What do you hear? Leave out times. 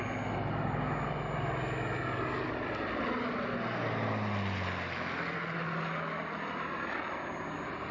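Avro Lancaster B1 bomber's four Rolls-Royce Merlin V12 engines running as it flies low overhead.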